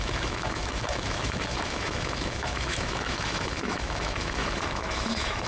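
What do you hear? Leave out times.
Food frying and sizzling in a pan, with scattered small clicks and scrapes as it is stirred.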